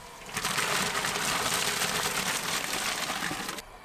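Live mudfish (loaches) tipped from a plastic colander into a pot of steaming hot water: a dense, crackling splashing hiss that starts a little after half a second in and cuts off about three seconds later.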